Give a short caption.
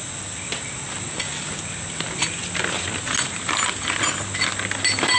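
Steady high-pitched drone of insects.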